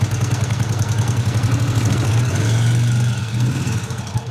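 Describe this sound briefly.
1981 Yamaha XV750 Special's air-cooled V-twin engine running steadily at idle.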